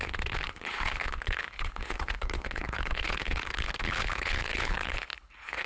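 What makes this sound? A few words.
leather gloves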